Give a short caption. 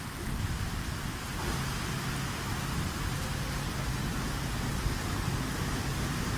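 Heavy rain pouring steadily, with the low hum of twin WDM3D diesel locomotives running into the platform.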